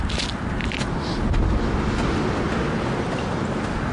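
Hands and feet of a person bear crawling, giving a few faint taps and scuffs on the ground, with one thump about one and a half seconds in, over a steady outdoor rumble.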